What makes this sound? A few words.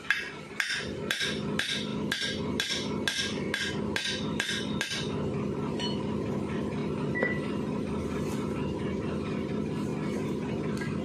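hammer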